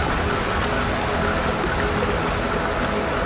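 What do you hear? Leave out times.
Steady rain falling on a lake's surface, an even hiss of many small drops.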